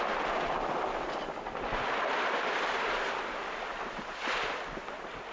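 Sea rushing and splashing along the hull of a sailing yacht under way, surging up three times, with wind.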